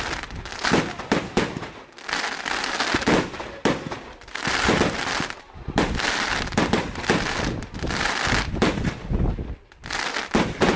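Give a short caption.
Aerial fireworks display.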